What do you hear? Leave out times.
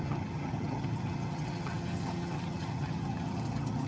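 Komatsu PC210 excavator's diesel engine running steadily, with gravel from its bucket pouring and clattering into the steel bed of a dump truck in several loud bursts.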